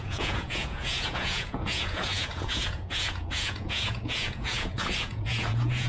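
Hand trigger spray bottle of air-filter cleaner being pumped over and over, about three or four quick hissing sprays a second, soaking a reusable intake air filter element; the spraying stops shortly before the end.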